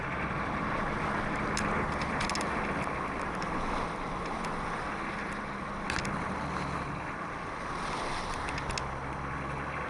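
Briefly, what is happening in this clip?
4x4 engine running at low speed with tyres churning through mud and standing water, heard from inside the cabin. A few sharp knocks come through as it goes over the ruts.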